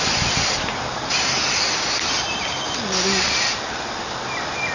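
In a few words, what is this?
spray paint can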